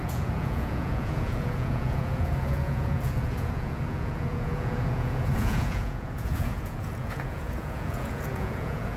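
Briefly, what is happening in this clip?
Scania DC09 five-cylinder diesel and drivetrain of a city bus running under way, heard from inside the passenger cabin with road noise. The engine note rises and falls a few times.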